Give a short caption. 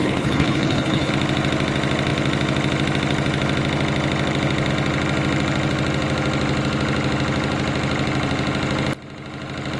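Small homemade two-cylinder double-acting steam engine running, with its cast-lead flywheel spinning.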